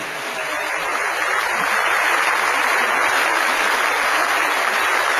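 Theatre audience applauding, swelling over the first couple of seconds and then holding steady.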